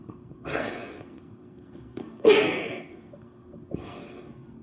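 A person's short, breathy exhales through the nose: two sharp ones about a second and a half apart, the second louder, and a fainter one near the end.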